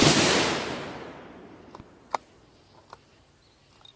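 A single rifle shot from a 6mm Creedmoor bolt-action rifle, its report dying away over about a second and a half through the woods. Then a few sharp metallic clicks follow about two to four seconds in as the bolt is worked.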